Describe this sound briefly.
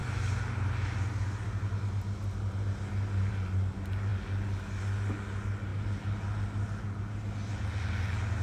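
Heavy diesel engines of earthmoving machines running steadily with a deep low rumble, the engine speed shifting up and down a few times.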